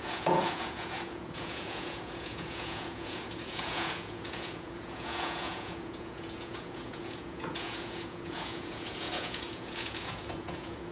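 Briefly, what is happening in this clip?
Small crunchy chocolate and caramel nut crunch pieces rustling and crackling in an enamel tray as a hand presses and rolls a chocolate-coated cake bar in them, in repeated soft swells.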